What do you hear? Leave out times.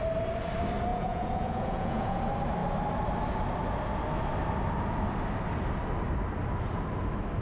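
Sapporo Municipal Subway Namboku Line train accelerating out of the station.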